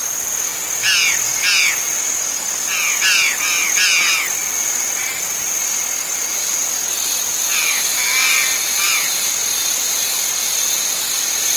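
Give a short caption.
Field ambience: a steady high-pitched insect trill.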